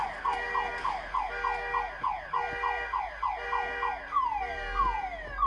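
Car alarm set off by a collision, cycling through its tones: quick falling chirps about three a second over an on-off steady beep, changing near the end to slower, longer falling wails.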